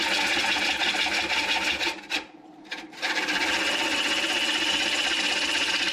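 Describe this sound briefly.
Turning tool cutting the inside of a large blue pine bowl spinning on a wood lathe: a steady scraping hiss of the cut, broken by several short gaps as the tool is lifted off the wood.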